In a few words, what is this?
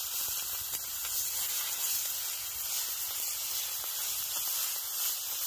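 frying steak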